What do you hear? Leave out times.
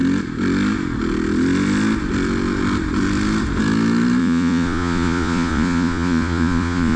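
2014 Suzuki RM-Z450's four-stroke single-cylinder engine on the move.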